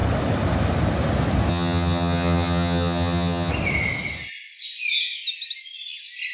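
Rushing water at the brink of Niagara's American Falls, a steady roar that fades out about four seconds in. Then high bird chirps and quick trills follow to the end.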